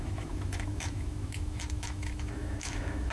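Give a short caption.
Small, irregular clicks and taps of LEDs being pushed leg-first through the holes of a circuit board, over a faint steady hum.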